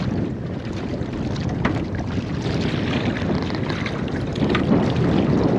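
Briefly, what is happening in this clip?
Wind buffeting the microphone over sea water sloshing against a small boat, with a few light clicks from handling.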